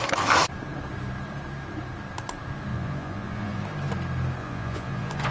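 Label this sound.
computer mouse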